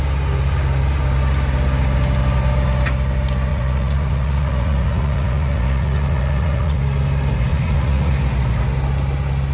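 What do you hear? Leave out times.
Diesel engine of a Komatsu D20P small crawler dozer running steadily as it pushes soil and brush.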